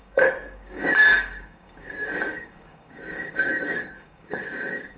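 A ceramic mug knocked down onto a hard floor with a clink, then four scrapes as mugs are slid around on the floor to shuffle them, each ringing with the same tone of the mug.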